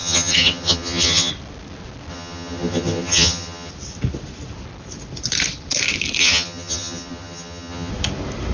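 Scissors snipping through blue adhesive tape, then the tape being handled and peeled in a few quick crackly tears about five and a half seconds in, with a single sharp click a little before. All of it faint.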